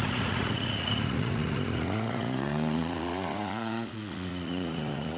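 Truck engine running steadily, then revved: its pitch climbs for about a second and a half, falls back, dips once more and starts rising again near the end.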